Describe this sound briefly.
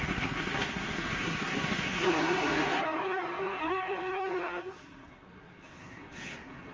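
Metre-gauge diesel passenger train running.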